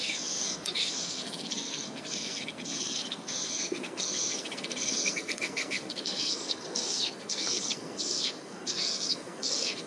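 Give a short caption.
Swiftlets twittering: dense runs of rapid high chirps that swell and fade over a steady low background noise.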